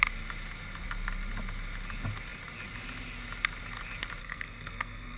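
Rain drops tapping irregularly on the car and the camera housing, with a few sharper ticks, over a steady low rumble from the stationary car idling.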